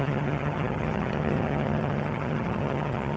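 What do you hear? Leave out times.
Heavy diesel trucks on a highway. First a truck and trailer runs close by with engine and tyre noise.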